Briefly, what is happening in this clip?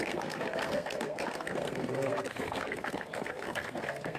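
Scattered hand clapping from a small crowd outdoors, with several people talking over it.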